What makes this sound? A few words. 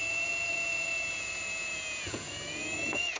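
cordless drill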